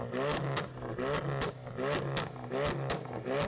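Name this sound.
car exhaust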